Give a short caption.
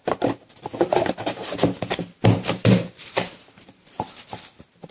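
Cardboard box and packaging being handled: scattered knocks and clicks.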